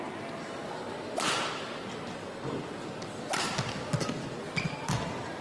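Badminton rally: sharp racket strikes on the shuttlecock, the loudest about one and a half seconds in and another about three and a half seconds in, with lighter taps and short squeaks of the players' shoes on the court floor between them.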